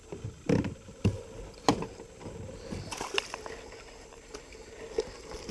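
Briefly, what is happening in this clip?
Knocks, clicks and bumps of an angler handling fish and tackle in a small fishing boat.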